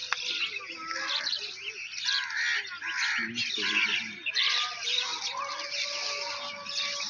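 Many small birds chirping, short overlapping calls one after another.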